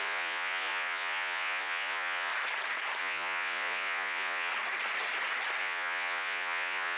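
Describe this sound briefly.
Cinema audience applauding, a long, steady round of clapping that holds at an even level throughout.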